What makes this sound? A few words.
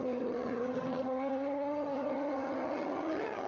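race car engine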